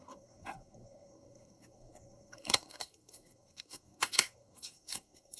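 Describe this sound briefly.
Glossy slime squeezed, kneaded and stretched by hand, giving sharp sticky clicks and pops that come in clusters, over a faint steady background hum.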